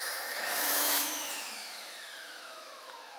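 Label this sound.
pressure washer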